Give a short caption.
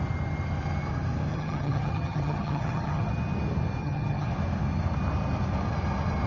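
Pickup truck's engine running steadily while its front-mounted winch runs under load, a thin wavering whine over the engine drone, as the winch pulls the truck up a muddy bank.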